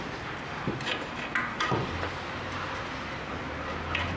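Scattered light metal clinks and knocks as the steering knuckle and hub are handled and fitted onto the lower ball joint. A low steady hum starts about two seconds in.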